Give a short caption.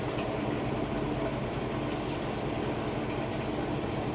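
Electrolux EFLS517SIW front-load washer turning its drum through a wet load.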